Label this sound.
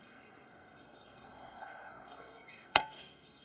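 air rifle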